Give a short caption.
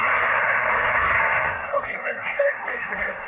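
Shortwave receiver in lower-sideband mode giving out band noise.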